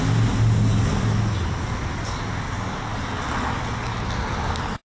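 Steady road traffic noise from vehicles passing on the freeway, a continuous low rumble; it cuts off suddenly near the end.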